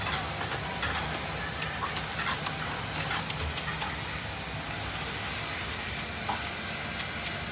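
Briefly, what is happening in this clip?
Stall kitchen noise: a steady low hum with scattered sharp clinks and knocks of metal utensils and bowls as noodles are tossed and served.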